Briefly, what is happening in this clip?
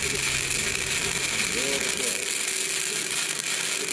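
Wire-feed welder arc crackling steadily as a bead is laid on steel, with a slow side-to-side weave.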